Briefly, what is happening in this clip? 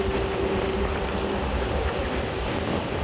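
Tugboat under way: its engine running steadily under wind buffeting the microphone and water rushing along the hull.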